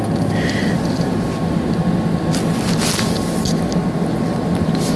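A pet monkey's fur, hands and mouth rubbing and pressing against the phone that is recording: close rustling with a few soft clicks around the middle, over a steady low hum.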